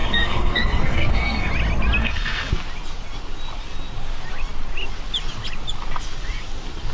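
A flock of guineafowl calling with quick, repeated chirping notes over a low rumble. About two seconds in, the sound changes abruptly: the rumble drops and only scattered faint chirps remain.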